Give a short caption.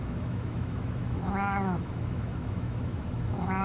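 Domestic cat meowing over and over.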